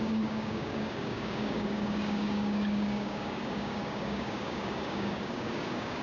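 Steady rain hissing. A low hum rises over it for a couple of seconds about one and a half seconds in.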